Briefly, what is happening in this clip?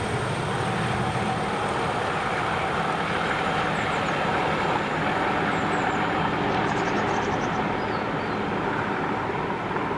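Class 37 diesel locomotives with English Electric engines working a Network Rail test train past at speed: the engines run with a steady pitched note over the rumble of wheels on rail.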